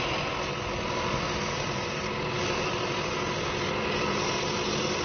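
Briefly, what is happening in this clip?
Wood lathe running with a hand-held turning chisel cutting and scraping a spinning wooden vessel: a continuous scraping noise over a steady tone from the machine.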